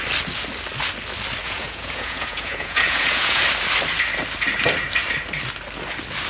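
Goats tearing and chewing green garlic stalks: rustling and crunching of the stalks, busiest about three seconds in.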